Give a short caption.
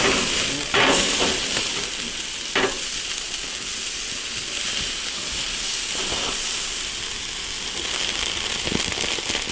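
Lamb skewers sizzling on a grill over charcoal, a steady hiss with sharp crackles and pops of dripping fat now and then.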